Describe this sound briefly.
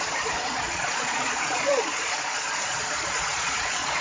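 Tall waterfall splashing down onto rocks, a steady rush of falling water.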